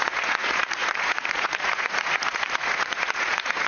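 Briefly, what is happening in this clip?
A large audience applauding: dense, steady clapping that keeps going without a break.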